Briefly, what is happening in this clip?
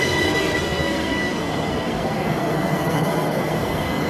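ÖBB Cityjet electric multiple unit (class 4746, a Siemens Desiro ML) moving slowly along the platform close by.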